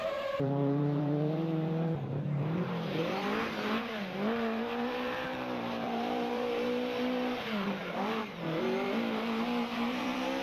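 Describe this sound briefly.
Formula One car engines passing at high revs, their pitch falling.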